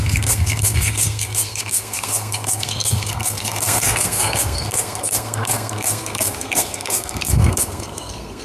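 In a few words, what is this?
water spray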